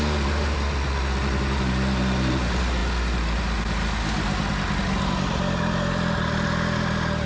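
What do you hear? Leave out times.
Triumph Speed Triple RS inline three-cylinder engine and Scorpion titanium exhaust, heard from the rider's seat while riding.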